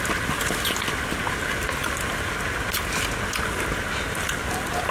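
Steady hiss of a wok steaming over a wood fire, with scattered sharp cracks and knocks from the fire crackling and a wooden pestle pounding in a mortar.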